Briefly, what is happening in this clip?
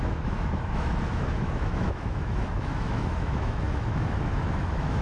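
Honda Rebel 500 motorcycle's parallel-twin engine running at a steady cruise, under heavy wind and road noise.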